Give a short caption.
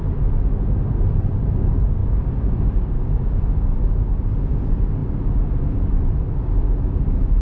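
Steady low road and tyre rumble inside the cabin of a moving Tesla Model 3.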